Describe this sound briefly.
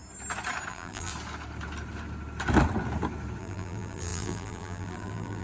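AutoReach automated side-loading garbage truck working a curbside pickup.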